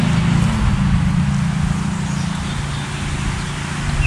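Steady low engine hum over outdoor background noise, a little fainter after the first second.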